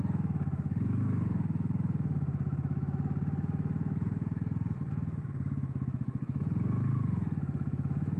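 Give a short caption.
Bajaj Pulsar NS160's single-cylinder four-stroke engine running under way, the revs rising and falling repeatedly.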